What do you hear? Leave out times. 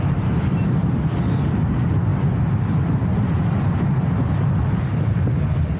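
Road and wind noise while riding an electric unicycle in traffic.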